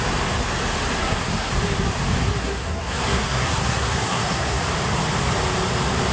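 Waterfall pouring into its plunge pool: a loud, steady rush of water, dipping briefly about two and a half seconds in.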